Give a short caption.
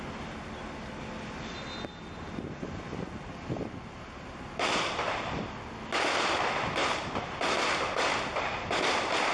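Waves slapping against the shore as a large container ship's wake arrives.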